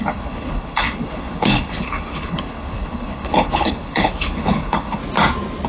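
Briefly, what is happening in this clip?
Small metal screws and a thin metal tool clicking and tapping against the metal fittings and board of a flat-pack wooden monitor riser during hand assembly: about a dozen irregular sharp clicks.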